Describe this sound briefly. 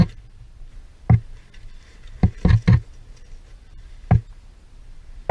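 Sharp knocks and clacks of rope access gear being handled on the harness, about eight irregular strikes.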